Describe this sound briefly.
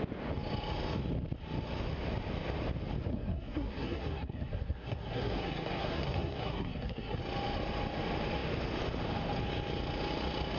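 Rental go-kart's engine running hard on track, heard up close from the kart itself.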